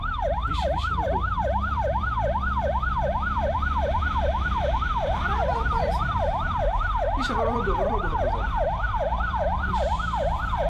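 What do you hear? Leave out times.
Police siren in a fast yelp, rapidly rising and falling without a break, over the steady rumble of a motorcycle engine during a pursuit.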